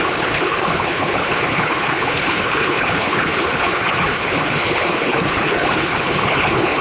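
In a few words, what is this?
stream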